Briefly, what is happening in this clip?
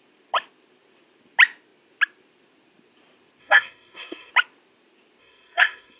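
Yorkshire terrier yipping in her sleep while dreaming: seven short, sharp yips at uneven intervals.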